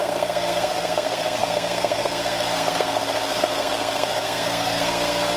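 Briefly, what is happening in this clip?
Caterham Super Seven's carburetted engine running at a steady speed.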